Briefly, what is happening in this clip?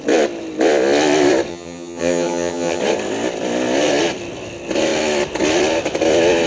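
Dirt bike engine revving up and down in short bursts of throttle, with scattered knocks and rattles from the bike over rough ground.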